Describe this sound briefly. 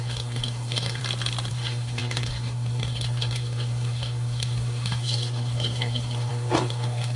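Steady low electrical hum on the recording with many scattered light clicks and ticks.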